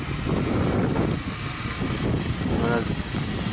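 Wind buffeting the microphone with a loud, uneven low rumble, and a man's voice breaking in briefly about three seconds in.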